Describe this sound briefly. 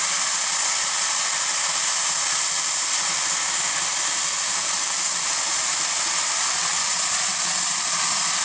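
Steady high steam hiss from Shay geared steam locomotives venting steam.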